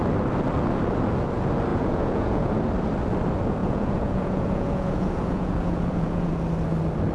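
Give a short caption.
Suzuki Hayabusa's 1300cc inline-four accelerating hard from a standing start in a drag race.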